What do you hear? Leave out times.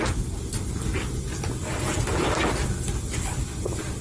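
Light handling noise: scattered small clicks and brief rustles as spices are taken from a small plastic drawer rack.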